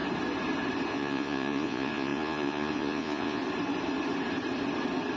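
Mawa jalebis deep-frying in a large kadhai of hot oil: a steady, dense sizzle.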